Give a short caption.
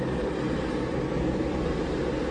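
Gas burner firing steadily under a large aluminium cooking pot.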